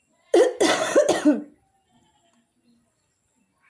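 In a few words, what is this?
cough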